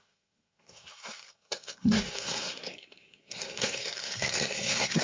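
A thump about two seconds in with a brief rustle, then a plastic garment bag crinkling and crackling as it is handled.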